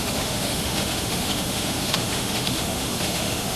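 Heavy rain on the car's roof, heard from inside the cabin as a steady hiss with faint scattered drop ticks.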